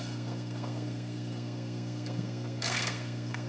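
Socket ratchet clicking in a few short bursts as the oil drain plug is turned back into the oil pan; the longest burst comes about two and a half seconds in. A steady low hum runs underneath.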